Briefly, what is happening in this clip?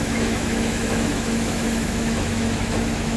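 Steady drone of heavy hydraulic unloading machinery tipping a sugarcane-laden truck.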